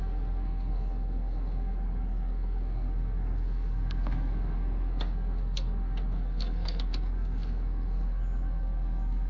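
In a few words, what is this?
tractor engine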